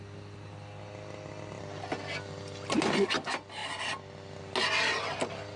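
Two bursts of scraping and rubbing, about two and a half and four and a half seconds in, over a steady low hum.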